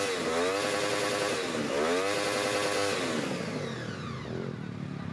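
Sport motorcycle engine held at high revs during a burnout, its rear tyre spinning against the ground. The revs dip and climb back twice, then fall away about three seconds in as the throttle is let off, leaving the engine running lower.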